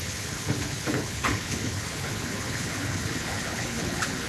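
Noodles frying in a wok over a gas burner, a steady hiss, with a few sharp metal clinks about a second in and one more near the end.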